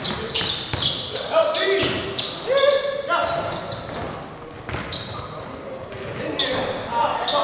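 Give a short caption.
A basketball being dribbled on a hardwood gym floor, a run of sharp bounces, with players' voices calling out over it.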